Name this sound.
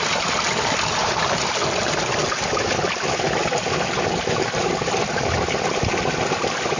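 spring water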